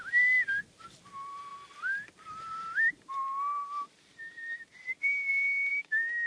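A person whistling about seven held notes that step up and down in pitch, several of them sliding upward, with short breaks between notes.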